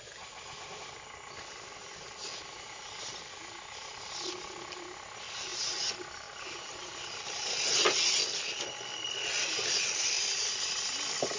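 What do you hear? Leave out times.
Electric motors and geared drivetrains of radio-controlled scale crawler trucks whining as they climb over rocks, with scattered clicks and knocks of tyres and chassis on stone.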